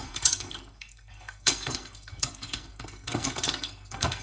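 Popcorn kernels popping in hot oil in a covered pot, in full swing: a quick, irregular run of sharp pops over a faint sizzle.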